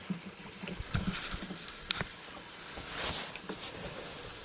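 Handling noises in a fishing boat: scattered light knocks, taps and rubs as a rod and reel are handled, with a brief rush of noise about three seconds in.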